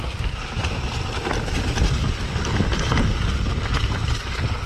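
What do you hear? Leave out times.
Wind buffeting an action-camera microphone, over the rumble and scattered knocks of a vehicle riding over a rocky, gravelly track.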